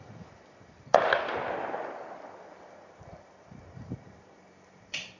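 A single shot from an M1A Loaded .308 rifle about half a second in, the report echoing and fading away over about two seconds. A lighter, sharp click follows about four seconds later.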